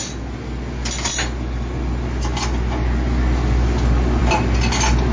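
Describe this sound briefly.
A steady low machine hum runs throughout.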